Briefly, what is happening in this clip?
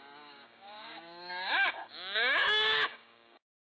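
Cow mooing in several long calls.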